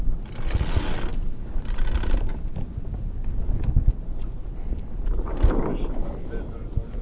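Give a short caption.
Sailboat winch clicking as a line is hauled in by hand around its drum, with the rope rasping over the winch and deck hardware.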